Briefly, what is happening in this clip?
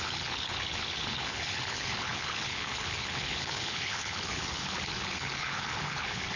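Boneless, skinless chicken thighs sizzling steadily as they brown in a greased cast iron Dutch oven, with a wooden spatula stirring them now and then.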